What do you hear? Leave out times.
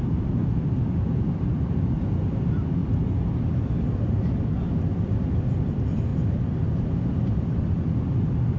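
Steady cabin noise inside an Airbus A350 airliner: an even low rumble of engines and airflow that does not rise or fall.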